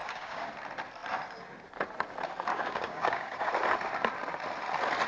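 Snowshoe footsteps crunching on packed snow and ice, an irregular run of crunches that grows denser in the second half.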